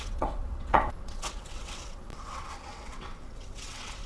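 Hands tossing and pressing chopped napa cabbage and onion in a plastic basin: leaves rustling and crunching, with a few sharp crisp snaps in the first second and a half.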